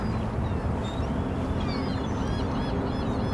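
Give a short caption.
Harbour-side outdoor ambience.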